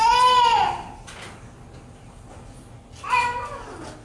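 An infant crying out twice: a loud wail that rises and falls in pitch for just under a second at the start, and a shorter cry near the end.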